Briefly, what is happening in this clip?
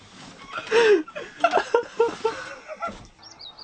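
A person's voice making short non-word sounds and laughing.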